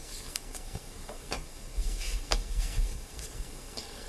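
Scattered light clicks and taps of hands handling trading cards and a cardboard card box on a tabletop, about half a dozen in all, with a soft low bump about two seconds in.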